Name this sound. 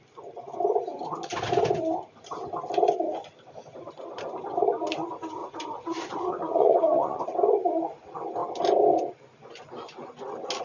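pigeon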